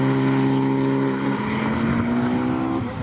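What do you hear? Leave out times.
Peugeot 106 XSi's four-cylinder petrol engine revving hard under acceleration, its note rising and falling with throttle and gear changes.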